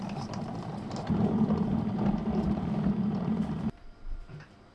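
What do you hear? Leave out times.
Belt-driven electric stand mixer running steadily, its beater whipping a butter mixture in a steel bowl.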